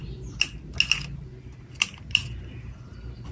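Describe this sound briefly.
Scattered small clicks and taps of hands handling the wiring, ribbon cables and plug connectors of an opened cassette deck.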